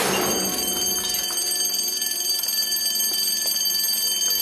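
A sudden loud hit that dies away over about a second, then a steady high ringing of several tones held until near the end: a film soundtrack stinger.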